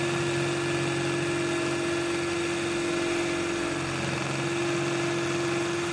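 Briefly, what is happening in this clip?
KIMO 20V cordless drill boring into a concrete paver, most likely in hammer mode.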